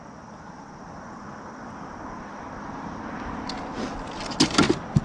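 A steady rushing noise that slowly grows louder, then a quick cluster of sharp knocks near the end as gear is handled aboard a fishing kayak.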